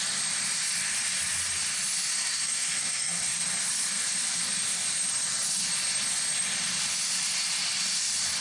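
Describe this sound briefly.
UH-60 Black Hawk helicopter running on the ground with its rotor turning slowly. Its twin turboshaft engines give a steady high whine over a constant rushing noise, with no change in level.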